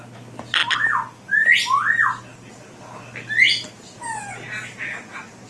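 Baby African grey parrot giving short whistled calls, about four in all, each sweeping up and down in pitch, with a sharp click about half a second in.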